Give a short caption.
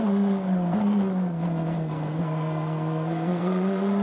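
Rally car engine heard onboard, its note rising and falling repeatedly with throttle and gear changes.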